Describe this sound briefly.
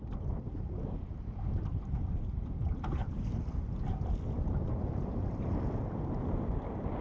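Strong wind buffeting the microphone in a steady low rumble, with choppy lake water washing against the boat.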